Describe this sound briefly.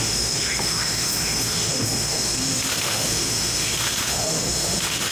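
Steady high-pitched rainforest insect chorus.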